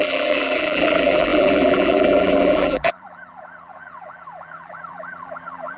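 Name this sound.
car exhaust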